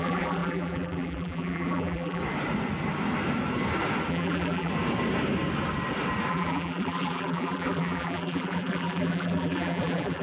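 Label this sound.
jet airliner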